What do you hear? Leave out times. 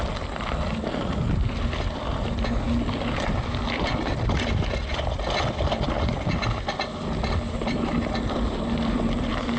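Mountain bike being ridden over a dirt and gravel trail, heard from a camera mounted on the rider: continuous rumble and rattle of tyres and frame over the ground, with sharp knocks from bumps now and then.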